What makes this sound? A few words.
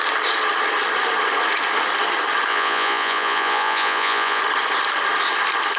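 plastic wrap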